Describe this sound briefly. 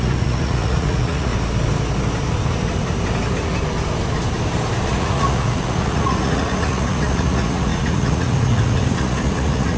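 An engine running.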